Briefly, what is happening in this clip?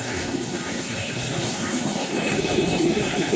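Two-line facial tissue folding machine running: a loud, steady mechanical din of rollers and folding gear with a fast, even rattle and a constant high whine over it.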